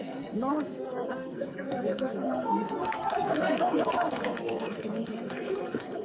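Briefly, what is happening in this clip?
Players' voices calling and chattering across a football pitch.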